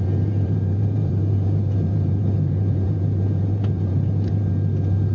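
Steady, loud low drone of an ATR 72-600 turboprop's engine and propeller in cruise, heard inside the cabin beside the propeller, with a constant deep hum from the blades.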